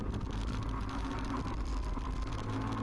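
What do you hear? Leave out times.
Rally car engine heard from inside the cabin at racing pace, revving up and dropping back again and again as the driver shifts through the gears.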